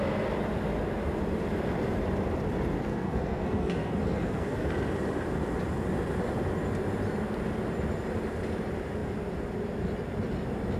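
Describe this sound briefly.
Trams rolling close by over a junction of tram tracks, their wheels rattling over the rail crossings and points, with a city bus passing too.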